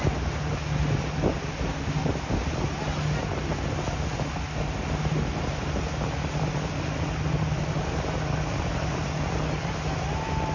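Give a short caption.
A tow boat's engine running steadily under load, with wind buffeting the microphone and water rushing past the hull.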